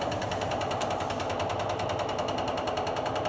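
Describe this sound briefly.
Concrete breaker hammering rapidly and steadily while breaking up concrete.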